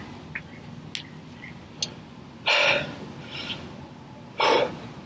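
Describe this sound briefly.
A man breathing out hard through the mouth.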